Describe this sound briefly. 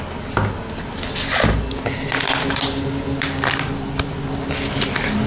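Unboxing handling sounds: a cardboard box, a shiny foil bag and a folded paper brochure being handled and lifted out, with crinkling and rustling and scattered sharp clicks and taps.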